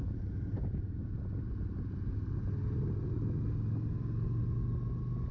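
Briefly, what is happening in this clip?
An engine running steadily, with wind noise on the microphone.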